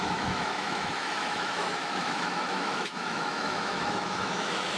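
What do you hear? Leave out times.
GWR 2251 Class 0-6-0 steam locomotive hissing steadily and loudly at close range.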